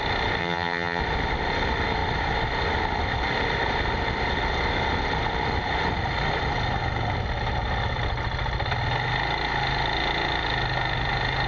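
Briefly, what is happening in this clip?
ATV engine running steadily as the quad rides along a sandy dirt trail, loud and even throughout.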